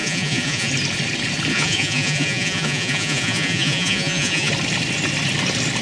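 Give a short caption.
Water trickling steadily down a garden stream course into a pond.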